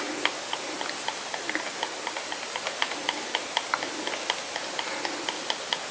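Wooden craft stick stirring acrylic paint in a small plastic cup, its faint, irregular ticks and clicks against the cup's sides a few times a second, with a sharper click near the end.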